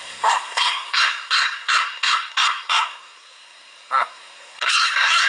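Red-legged seriema screaming: a run of about eight loud, sharp notes, a short pause with a single note, then a faster run of ringing notes near the end.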